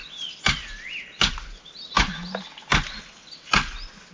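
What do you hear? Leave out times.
Firewood being chopped by hand.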